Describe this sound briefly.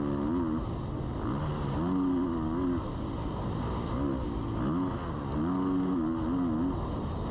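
Motocross bike engine heard from the rider's helmet, revving up and dropping back over and over as the throttle is opened and closed around the track.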